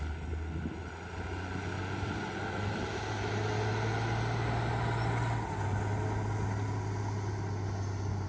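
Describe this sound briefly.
Heavy diesel machinery engine running under load.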